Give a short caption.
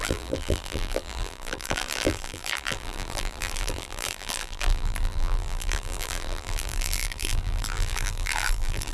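Metal clicks and rattles of a manual wheelchair being unfolded and set up, its frame and armrests knocking into place.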